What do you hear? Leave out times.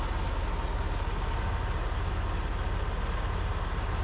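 Semi tractor's diesel engine idling steadily to build air-brake pressure. Faint metal clicks from wrenches on the gladhand fitting come now and then.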